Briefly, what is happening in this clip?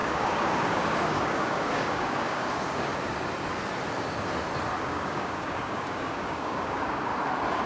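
Road traffic: a car driving past, with a steady hiss of tyres on the road.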